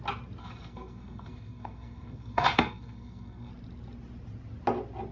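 Scattered clicks and knocks of a screwdriver and particleboard panels being handled while the cam-lock fasteners of a flat-pack cabinet are tightened, with a louder double clatter about two and a half seconds in.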